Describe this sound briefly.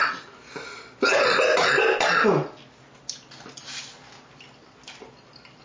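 A woman eating.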